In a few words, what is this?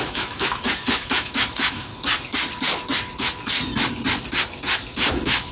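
spray bottle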